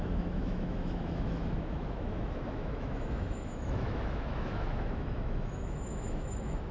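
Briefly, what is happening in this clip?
Steady, loud city road traffic, with buses and cars driving past.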